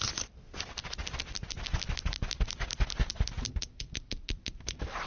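Fingers scratching and tapping on paper taped to a wall, right up against a microphone: about a second of dense scratching, then a quick, even run of taps, about eight a second.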